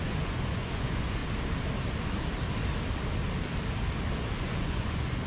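Whitewater river rapids rushing steadily over boulders: an even, unbroken rush of water.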